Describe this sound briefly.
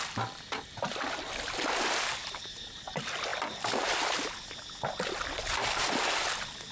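Muddy water being bailed out of a flooded rice-paddy ditch with a plastic bucket.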